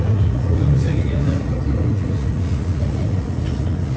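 A steady low mechanical hum, with faint voices of people talking underneath it.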